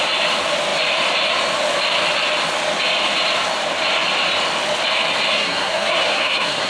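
Several model trains running around the track: a steady electric motor hum with a rhythmic rushing clatter that repeats about once a second.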